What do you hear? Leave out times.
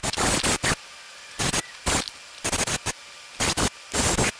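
A steady, bright hiss that cuts out abruptly again and again, leaving near silence in between.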